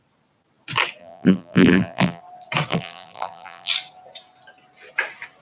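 Irregular sharp clicks and light knocks, starting about half a second in, from small bicycle parts being handled: a chain guide with its screws and stacked plastic washers being fitted to a mountain bike.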